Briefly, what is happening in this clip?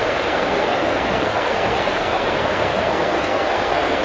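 Rushing creek: a steady, even rush of fast-flowing water. Over it a few faint, short scrapes of a knife struck down a ferro rod.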